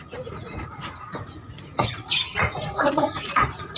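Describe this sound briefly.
Fired clay bricks being lifted and set down on one another, giving a series of short clinks and knocks.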